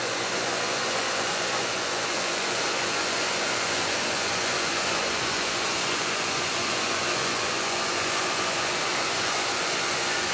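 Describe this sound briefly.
Two-stage MetroVac electric blower running steadily, air rushing through its hose into the valve of an inflatable culvert plug, with a steady hum under the hiss.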